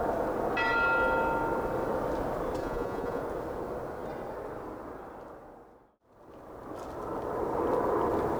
Sv. Kliment
Bells that ring to tell the time every 15 min.